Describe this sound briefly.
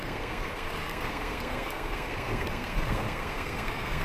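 Heavy rain beating on a moving bus, mixed with the bus's engine and tyre noise on a wet road: a steady, even rushing with a low rumble underneath.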